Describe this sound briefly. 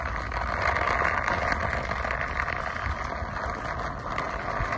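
Small toy vehicles rolled by hand along a concrete surface: a steady whir of the wheels, with small clicks and rattles.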